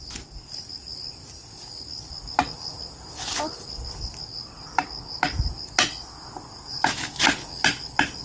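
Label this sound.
wood chopping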